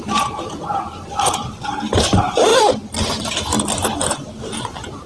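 Rustling and small clicks from handling a zippered satin pouch, with one louder, briefly rising sound about halfway through.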